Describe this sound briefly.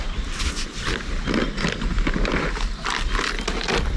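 A person settling on coarse river sand and handling camping gear.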